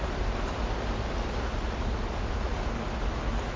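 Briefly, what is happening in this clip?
Steady outdoor background noise: an even hiss over a low rumble, with no distinct sound standing out.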